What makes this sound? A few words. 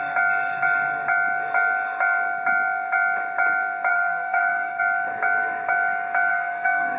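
level crossing bell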